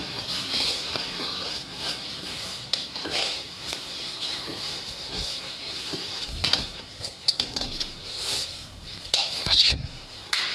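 Footsteps and handling rustle, then a run of sharp clicks and clunks in the second half as the apartment's entrance door and its locks are worked, opened and shut.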